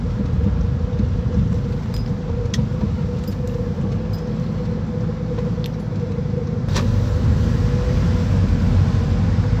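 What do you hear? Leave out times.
Car driving slowly, heard from inside the cabin: a steady low engine and road rumble with a faint steady hum. A few light clicks or jingles come through.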